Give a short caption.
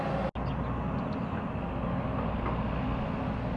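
Caterpillar tracked excavator's diesel engine running steadily while it works demolition debris.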